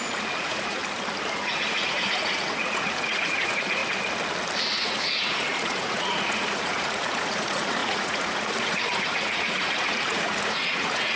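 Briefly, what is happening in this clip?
Running water with repeated short, chattering bird calls, the whole ambience growing gradually louder.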